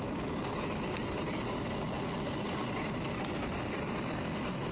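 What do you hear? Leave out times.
Steady cabin noise inside a Boeing 737 airliner on approach with its flaps extended: the engines running and air rushing past, even and low-heavy.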